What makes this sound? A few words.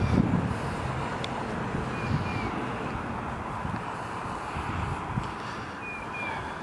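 outdoor ambience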